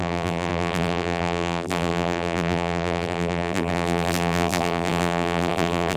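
A stock of fireworks exploding all at once: a dense, continuous crackling and popping from hundreds of fireworks going off together, with sharp cracks scattered through it. The loudest crack comes about four seconds in.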